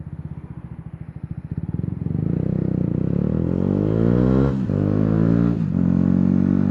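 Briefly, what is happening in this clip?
Yamaha YZF-R125's single-cylinder four-stroke engine idling with an even pulse.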